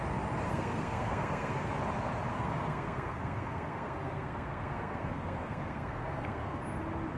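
Steady road traffic noise from cars driving along a multi-lane highway, a mix of tyre and engine noise with no single vehicle standing out, easing slightly about halfway through.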